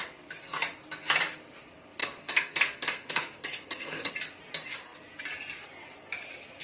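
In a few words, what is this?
cutlery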